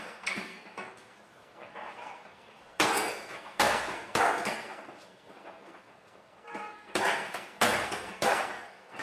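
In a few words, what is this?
punches and kicks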